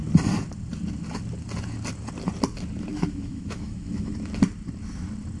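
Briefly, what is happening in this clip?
Kittens moving and playing right up against the camera microphone: frequent soft clicks, taps and rustles over a steady low rumble.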